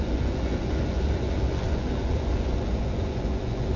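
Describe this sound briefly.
Semi truck's diesel engine running at highway speed, heard from inside the cab as a steady low drone with road noise.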